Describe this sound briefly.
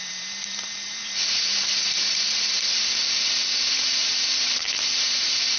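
Steady room-tone hiss with scattered small knocks and clicks as wooden chair parts fitted with dowels are picked up, turned and set down on the workbench.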